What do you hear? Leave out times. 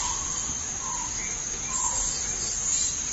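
Steady high-pitched chirring of an insect chorus, with a few short scuffs or knocks scattered through it.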